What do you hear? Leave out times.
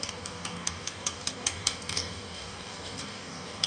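Two raw eggs being whisked by hand with a metal utensil in a ceramic bowl: quick, irregular clinks of metal against the bowl, coming in bursts.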